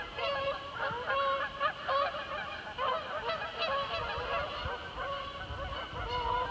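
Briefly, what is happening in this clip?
A flock of geese honking, many calls overlapping without a break.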